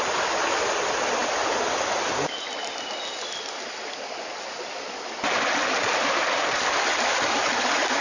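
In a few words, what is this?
stream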